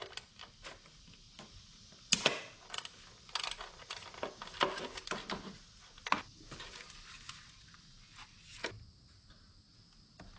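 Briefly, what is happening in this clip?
Metal hand tools and plastic wiring-harness clips clicking and rattling irregularly as parts under the hood are worked loose.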